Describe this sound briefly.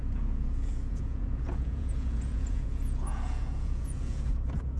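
Car engine idling steadily, heard from inside the cabin.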